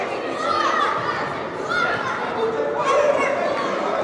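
Many overlapping young voices shouting and calling during an indoor youth football match, echoing in a large hall.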